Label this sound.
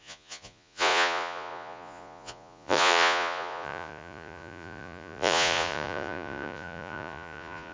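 gunshot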